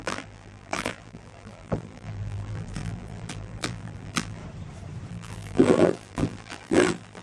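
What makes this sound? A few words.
nail gun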